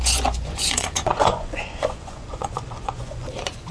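Socket ratchet on a long extension clicking in quick, even strokes as it works the 8 mm bolts of the throttle body, followed by sparser light clicks and rattles of the tool and loosened parts.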